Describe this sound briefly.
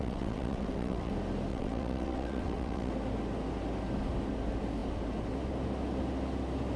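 Waterfall roaring: a loud, steady rush of falling water.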